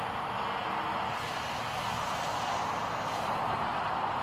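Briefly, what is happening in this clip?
Steady outdoor road-traffic noise.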